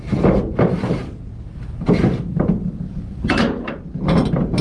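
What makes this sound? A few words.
cargo strap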